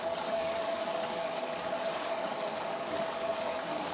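Steady rush of a thick jet of water pouring from a pipe into a concrete tank, with a steady hum underneath and light splashing from children in the water.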